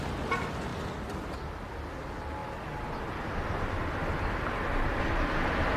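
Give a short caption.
A car driving up.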